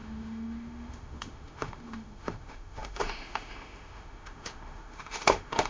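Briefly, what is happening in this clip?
Small clicks and knocks of hands handling cables, a connector and the metal video-card bracket inside an opened iMac.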